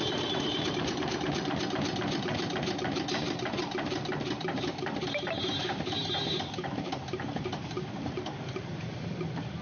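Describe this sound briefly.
A 22 hp Eicher air-cooled diesel engine running steadily with a fast, even knocking beat, just after being started by belt from a smaller 4 hp engine.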